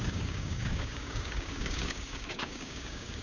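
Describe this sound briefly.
Mountain bike descending a trail, heard from a camera on the rider: wind buffeting the microphone over the rumble and rattle of tyres and frame on dirt.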